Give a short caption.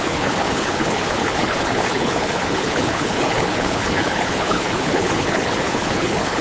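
River water rushing steadily, an even wash of sound without breaks.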